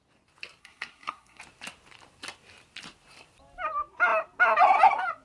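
A knife scraping and cutting into raw pumpkin flesh, a run of crunchy scrapes. Then, from a little under four seconds in, domestic turkeys gobbling: a loud, wavering call in a few bursts, the loudest sound here.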